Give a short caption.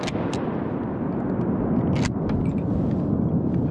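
Shotgun firing at a flock of geese.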